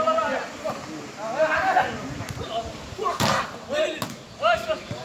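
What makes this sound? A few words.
volleyball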